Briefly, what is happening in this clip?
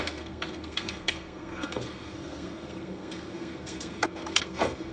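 Scattered light clicks and knocks of a metal vanity light fixture being handled and pressed onto its wall mounting plate, over a faint steady hum.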